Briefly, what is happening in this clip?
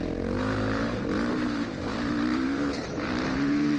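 Dirt bike engine heard from on board, revving up and climbing in pitch through the gears again and again, dropping away briefly several times as the throttle is rolled off. Wind buffets the microphone throughout.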